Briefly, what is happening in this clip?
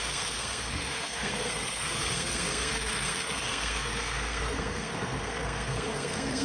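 Steady wind rumble on the camera's microphone and road noise from a bicycle rolling on wet pavement, with cars going by on the wet road.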